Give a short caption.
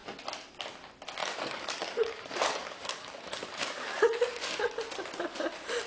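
Brown paper bag crinkling and rustling in irregular bursts of crackles as a cat wriggles inside it and pushes it across a tile floor.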